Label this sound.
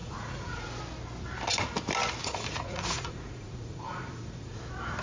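fire alarm devices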